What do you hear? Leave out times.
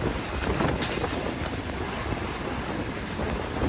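Passenger train running along the track, heard from on board: a steady rumble of wheels on rail with irregular clacks over the rail joints, and wind noise on the microphone.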